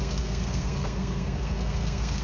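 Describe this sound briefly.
Hitachi ZX225 excavator's diesel engine running steadily as the machine loads soil and swings its bucket.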